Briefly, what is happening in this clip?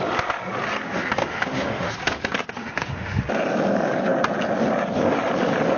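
Skateboard wheels rolling over rough asphalt and concrete, with sharp clacks of the board popping and landing.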